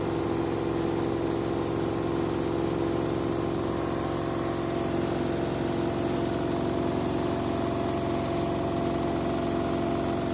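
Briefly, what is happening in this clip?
Front-loading washing machine draining with water still in the drum.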